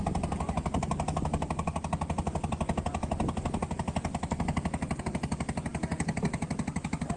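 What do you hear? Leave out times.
An engine idling with a fast, steady, even thudding rhythm that does not change.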